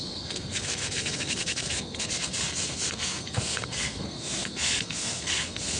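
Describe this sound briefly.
Bestway Air Hammer hand pump inflating an air bed.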